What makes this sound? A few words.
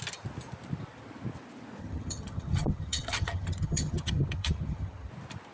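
tree stand straps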